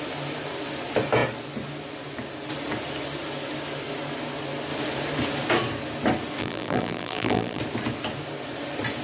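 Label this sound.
pressure cooker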